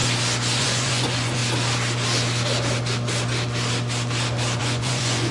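Damp cloth scrubbed back and forth over wet paper glued to a cotton canvas, a steady scratchy rubbing in quick repeated strokes. It is the paper-removal stage of a glue image transfer: the softened photocopy paper is rubbed away so only the ink stays on the cotton.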